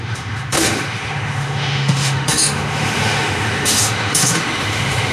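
Metal clinking and knocking as parts of a cut-off saw are handled by hand: one sharp clink about half a second in, then a few lighter clinks, over a faint low hum.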